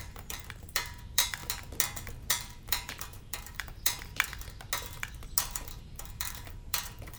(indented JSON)
{
  "title": "Aincourt, France - Abandoned sanatorium",
  "date": "2018-05-27 12:00:00",
  "description": "Sound of the drops inside an abandoned sanatorium. Because of vandalism, everything is broken. Drops fall on a metal plate.",
  "latitude": "49.08",
  "longitude": "1.76",
  "altitude": "190",
  "timezone": "Europe/Paris"
}